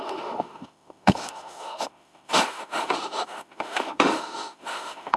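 Handling noises close to the microphone: bursts of scraping and rubbing, with a sharp click about a second in and a louder sharp click near the end.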